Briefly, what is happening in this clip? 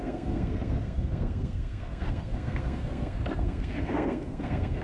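Wind buffeting the microphone during a fast descent of a ski slope.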